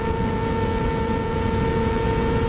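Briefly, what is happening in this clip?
RC model aircraft's motor and propeller running at steady throttle, heard from a camera on board: a steady whine over wind noise on the microphone.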